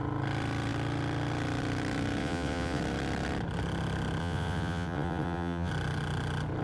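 Stage 2 Harley-Davidson Milwaukee-Eight 117 V-twin on a Low Rider S riding under power. The engine pitch rises steadily for about three seconds, then shifts up and down a few times in the second half.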